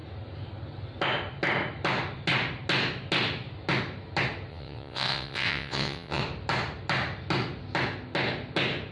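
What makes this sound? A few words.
knocking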